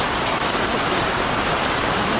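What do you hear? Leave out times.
Steady rain falling, a continuous hiss with scattered sharper ticks of individual drops.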